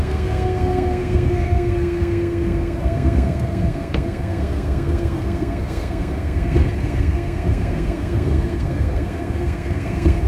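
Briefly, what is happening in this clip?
Running sound of an Osaka Monorail 1000 series train: a steady low rumble from its rubber-tyred bogies.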